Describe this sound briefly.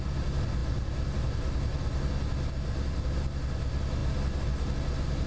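Steady cabin noise of an A-Star (AS350) helicopter in flight, heard from inside the cockpit: a heavy low drone of the main rotor and single turbine engine.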